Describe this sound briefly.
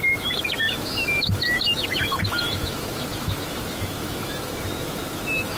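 Small songbirds singing faintly and repeatedly in open grassland.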